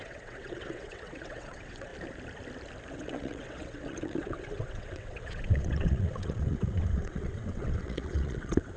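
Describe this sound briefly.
River water sloshing and gurgling against and into a cardboard boat's hull, heard from inside the hull, with irregular bumps and knocks.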